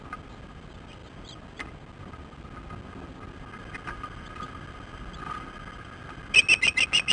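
Osprey calling: a rapid run of sharp, high, whistled chirps, about eight a second, starting near the end, after a few faint scattered peeps.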